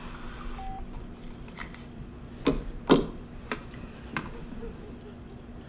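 A single short beep about half a second in, then five or so faint clicks and knocks spread over the next few seconds.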